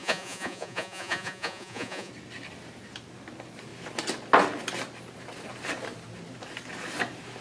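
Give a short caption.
Label stock being threaded by hand through an open Zebra XI4 label printer: irregular rustles, clicks and knocks of the paper and the printer's guides and rollers.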